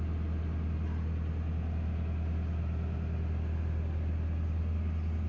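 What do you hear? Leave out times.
A houseboat's engine running steadily while the boat is under way: a constant low hum that holds even throughout.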